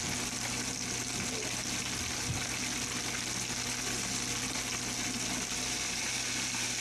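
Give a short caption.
Chicken pressure-frying in hot oil inside a stovetop pressure cooker.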